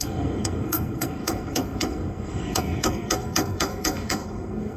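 Steel bar tapping a broken-bolt extractor to drive it into a snapped engine bolt: a dozen or so sharp, ringing metal-on-metal strikes, about four a second, with a short pause about two seconds in.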